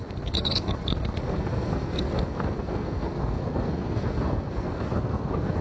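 Strong wind buffeting a phone's microphone: a loud, uneven low rumble, with a few brief higher flickers in the first second or two.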